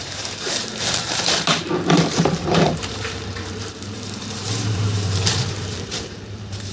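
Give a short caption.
Clear plastic packaging bags crinkling and rustling as cables and a microphone are unwrapped and handled, with a few sharp clicks.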